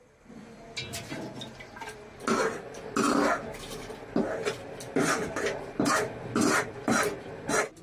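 Cooked vegetables being scraped out of a metal frying pan into an aluminium pot, with about ten separate scrapes and knocks of a utensil against the metal starting about half a second in.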